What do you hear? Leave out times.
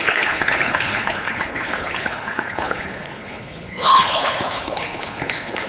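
Table tennis hall.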